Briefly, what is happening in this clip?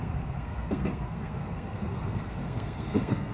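223-series electric train running on the rails with a steady low rumble.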